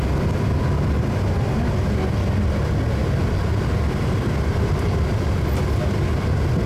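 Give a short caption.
Orion VII CNG transit bus heard from inside the cabin, its engine and drivetrain giving a steady low drone as it drives.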